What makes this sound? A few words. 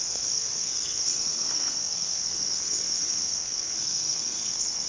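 insect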